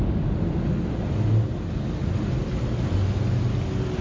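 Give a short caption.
Jet ski engine running underway, heard from aboard, with water rushing and wind buffeting the microphone in a steady dense rumble.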